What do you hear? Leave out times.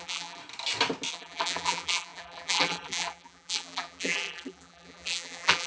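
A hand can opener working round the rim of a metal tin can, with many irregular clicks and metallic scrapes as it is turned and repositioned.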